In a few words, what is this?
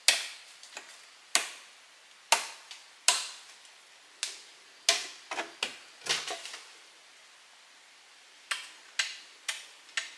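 wood chopping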